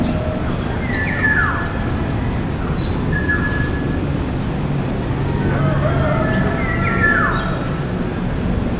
Soundscapes > Urban
Dawn chorus and sunrise in a Filipino suburb. I made this recording at about 5:15AM, from the terrace of a house located at Santa Monica Heights, which is a costal residential area near Calapan city (oriental Mindoro, Philippines). One can hear the atmosphere of this place during sunrise, with some crickets, dawn chorus from local birds that I don’t know, roosters and dogs barking in the distance, as well as distant traffic hum, and few vehicles passing by in the surroundings. At #4:02, the cicadas start to make some noise, and at #14:17, the bell from the nearby church starts ringing. Recorded in July 2025 with a Zoom H5studio (built-in XY microphones). Fade in/out applied in Audacity.